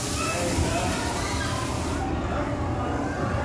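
Background hubbub of a large indoor hall: scattered distant voices over a steady low rumble. A hiss starts just after the beginning and stops about halfway through.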